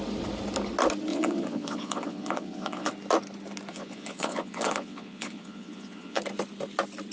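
Pliers and fingers picking and peeling tape and glue off a wooden burl bowl: scattered small clicks, ticks and scrapes, with a sharp click about a second in and another about three and a half seconds in, over a faint steady hum.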